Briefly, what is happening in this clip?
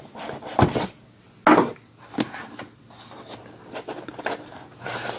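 Cardboard box being opened by hand: the lid slid off and a phone lifted out of its tray, with scattered light knocks and rubbing of cardboard.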